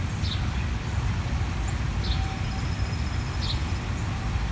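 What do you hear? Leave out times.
Small birds chirping in short repeated bursts over a steady low background rumble.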